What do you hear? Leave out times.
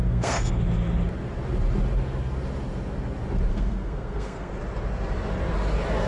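Car running along the road, heard inside the cabin: low engine hum and tyre noise.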